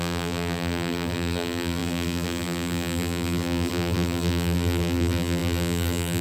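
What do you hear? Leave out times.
Freight train of steel-coil flat wagons and container wagons rolling past: a steady rumble of wheels on rail, with a few knocks along the way.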